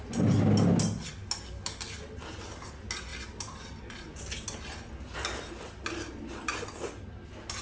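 Someone eating jjamppong noodle soup: a loud slurp of noodles about half a second in, then scattered short clicks of chopsticks against the bowls and sips of broth.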